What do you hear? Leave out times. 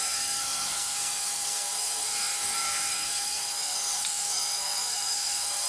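Belt grinders running with a steady whine while a steel knife blade is ground against the belt, the contact coming and going as the blade is pressed on and lifted.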